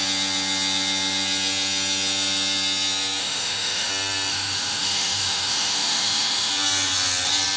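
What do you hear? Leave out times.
Omni CNC router spindle running steadily with a high whine while its grinding wheel cuts along the rim of a sink.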